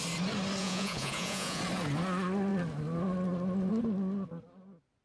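Rally car sliding past on gravel, its engine held at high revs with a brief dip about one and a half seconds in, tyres spraying loose stones. The sound cuts off abruptly near the end.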